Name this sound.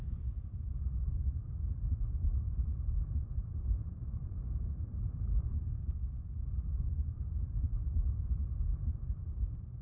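rumble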